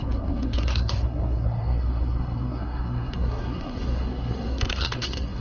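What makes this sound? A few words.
coins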